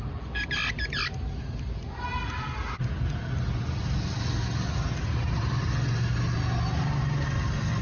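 Two short squeaky calls about a half and two seconds in, then a steady low rumble that stops suddenly near the end.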